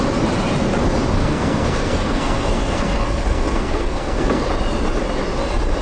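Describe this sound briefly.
CSX intermodal freight train's container well cars and trailer flatcars rolling past close by: a steady loud rumble and clatter of steel wheels over the rail joints, with a faint steady ringing tone over it.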